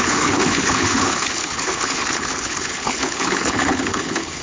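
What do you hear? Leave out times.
Water gushing from the spray bar of an Answer highbanker onto gravel and rock in its steel hopper, with a Honda water pump's engine running.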